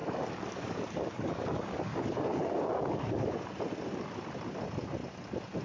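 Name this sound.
truck engine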